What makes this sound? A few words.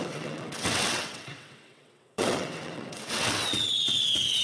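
fireworks cake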